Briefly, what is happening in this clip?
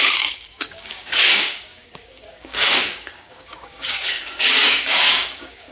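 Paper masking tape pulled off the roll and torn in a series of short rasping rips.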